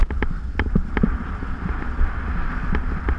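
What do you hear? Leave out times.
Mountain bike rattling and clattering over a rough, rutted dirt descent, with many sharp knocks from the bumps, under steady wind buffeting on the camera microphone.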